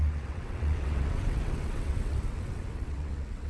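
A steady low rumble with a broad noisy haze that swells in the middle and eases off.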